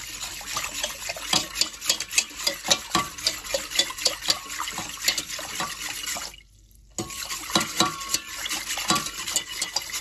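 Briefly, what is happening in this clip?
Wire whisk beating milk and water in a stainless steel pot: liquid sloshing with rapid clicking of the wires against the pot. It comes in four bouts broken by short pauses.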